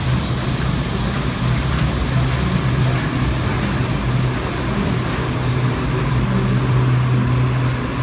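Otis Hovair air-cushion, cable-drawn people-mover tram gliding into the station and up to the platform screen doors: a steady low hum over a rumble.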